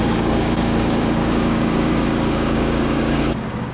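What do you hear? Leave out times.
Woodland Mills HM126 portable bandsaw mill sawing through a log.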